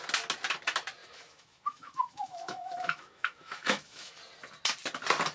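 Plastic clicks and knocks of the hose and wand of a Dyson DC07 upright vacuum being clipped into place on the machine's back. About one and a half seconds in there is a brief falling tone lasting just over a second.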